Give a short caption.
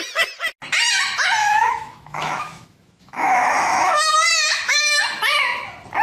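A puppy yipping and whining in a run of short, high-pitched calls that slide up and down.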